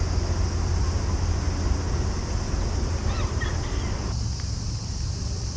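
Outdoor ambience dominated by wind rumbling on the microphone, over a steady high hiss. A faint brief chirp comes about three seconds in, and the background thins about four seconds in.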